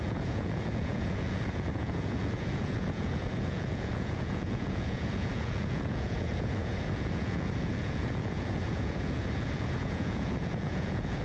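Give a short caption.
Steady rush of wind and road noise from an SUV driving at high speed, wind on the microphone over a low rumble.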